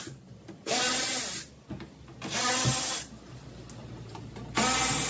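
Milwaukee M12 FUEL cordless ratchet running in three short bursts of under a second each, its motor whine rising as it spins up, zipping out undershield screws.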